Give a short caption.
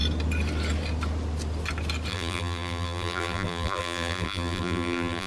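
BMW 7 Series rear brake pads being fitted into their caliper: scattered light metallic clicks and clinks as the pads and their clips knock against the caliper.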